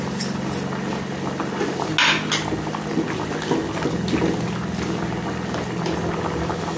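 Metal ladle stirring a pot of boiling curry, with scattered small clinks and one sharp clank of metal on the pot about two seconds in, over a steady low hum.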